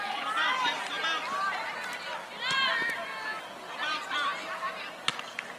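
Several high-pitched voices shouting and calling out across an open soccer field, overlapping and at a distance, with one sharp knock about five seconds in.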